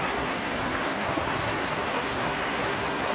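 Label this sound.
river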